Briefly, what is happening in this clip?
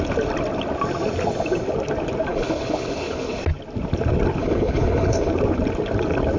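Scuba diver breathing underwater through a regulator.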